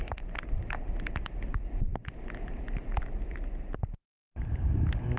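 Heavy rain in gusty wind: wind rumbling on the phone's microphone, with raindrops hitting close by as many sharp, irregular ticks. The sound cuts out briefly about four seconds in.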